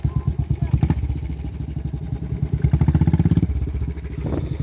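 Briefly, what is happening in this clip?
Royal Enfield Classic 500 single-cylinder motorcycle engine running and revving up and down as the bike is worked through deep muddy ruts.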